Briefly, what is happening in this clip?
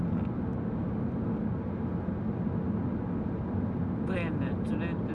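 Road noise inside a moving car's cabin.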